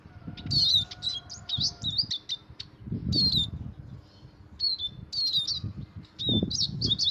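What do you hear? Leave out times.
Male Eurasian siskin singing.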